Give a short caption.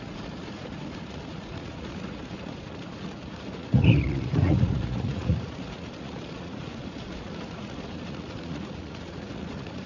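Heavy rain drumming steadily on a car's roof and windscreen, heard from inside the car.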